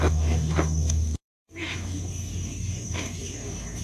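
Insects droning steadily at one high pitch over a low outdoor rumble, with a brief cut to silence about a third of the way in and a few short chirping calls just after it.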